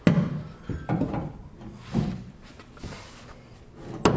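About five clunks and knocks, the loudest near the end, as a Bilstein 5100 gas-charged monotube shock is forced by hand into its rear mount on a Ford F-150, pushing back against its gas pressure.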